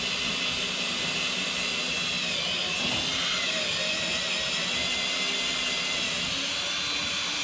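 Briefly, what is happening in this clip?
Cordless drill boring a bolt hole through a fiberglass boat deck.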